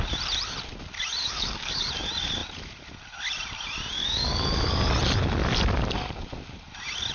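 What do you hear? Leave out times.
Drivetrain of an Associated SC10 RC short-course truck, recorded from a camera mounted on the chassis: the motor and gears whine, rising in pitch again and again as the truck accelerates.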